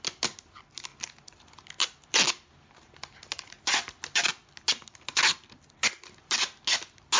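Clear packing tape being pulled off its roll in a quick series of short, loud rips as it is wrapped tightly around a cardboard rack.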